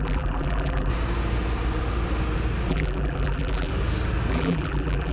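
Steady low engine rumble from a diesel passenger train standing at the platform, its engine running at idle.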